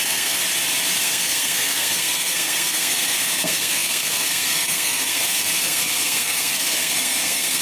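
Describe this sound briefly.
Homemade band sawmill ripping a log of waru (hibiscus) wood: a steady, loud hiss of the blade running through the timber.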